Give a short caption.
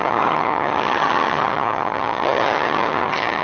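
Steady rushing noise of an indoor ice rink during hockey play.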